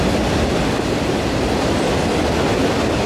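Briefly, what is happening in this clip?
Autorack freight cars rolling past on a curve: a steady, continuous rumble of steel wheels on rail.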